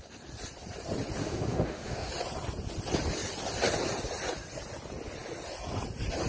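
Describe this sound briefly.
Wind buffeting the microphone over the continuous rushing scrape of a ride down spring snow, rising and falling as the turns go.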